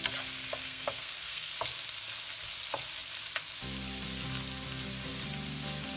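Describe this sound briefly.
Pork belly, potato chunks and onion sizzling in a non-stick wok as they are stir-fried, with a wooden spatula stirring and scraping and giving scattered light clicks against the pan.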